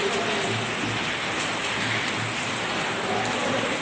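Marker pen writing on a whiteboard, with a few faint short squeaks over a steady hiss.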